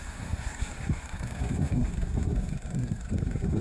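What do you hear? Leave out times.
Toyota Dyna dump truck's engine running.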